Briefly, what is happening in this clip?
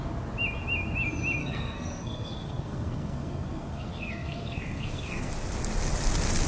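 Woodland ambience: birds calling over a steady background rush, with a short rapid trill repeated several times and scattered higher chirps.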